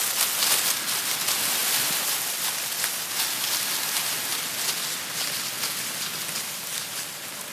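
Dry, dried-down corn plants rustling and crackling as their leaves and stalks are pushed over one after another at ear level, in a push test for stalk strength. Many small crackles run through it, with no single loud snap standing out.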